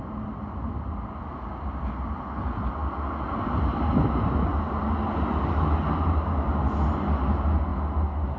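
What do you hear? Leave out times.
Sheffield Supertram tram on street track.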